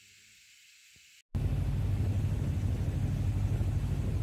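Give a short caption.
Riverboat engine running steadily on board.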